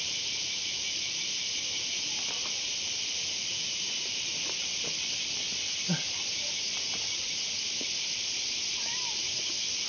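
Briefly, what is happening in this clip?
A dense chorus of cicadas singing steadily and unbroken.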